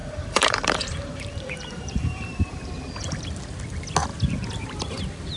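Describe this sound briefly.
Light splashing and trickling of shallow water as a hand reaches in and lifts snails out.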